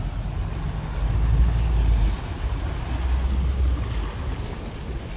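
Wind buffeting the microphone in low rumbling gusts, swelling about a second in and again around three seconds, over small waves washing against a rocky shore.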